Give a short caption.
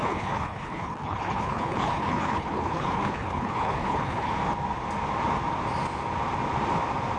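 A TER regional passenger train running at speed, heard from inside the carriage.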